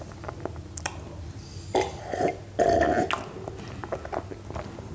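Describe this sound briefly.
Close-miked mouth sounds of a person with a mouthful of cake drinking water from a glass.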